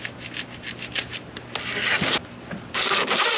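Small clicks and short scrapes of hands working a brass hose fitting on a standpipe, then a loud rasping rub lasting most of the last second.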